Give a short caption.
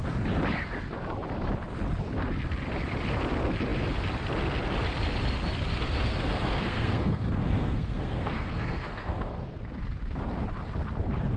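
Wind buffeting the microphone of a GoPro Hero 7 Black moving fast downhill: a continuous low rumble with a higher hiss that swells and fades several times.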